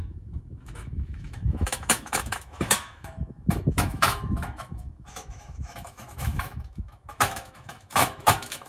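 Stainless steel stove parts clinking and knocking as they are handled and fitted together, an irregular run of sharp clicks and clatters over a low rumble.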